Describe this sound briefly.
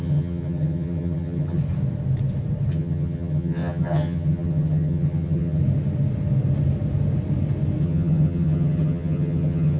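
JR Hokkaido 721 series 0-subseries electric multiple unit, thyristor phase-controlled, heard from inside the car running with a steady rumble.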